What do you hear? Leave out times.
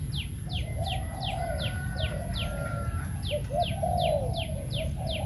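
Spotted dove cooing in repeated low phrases.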